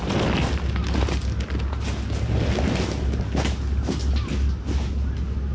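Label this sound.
tent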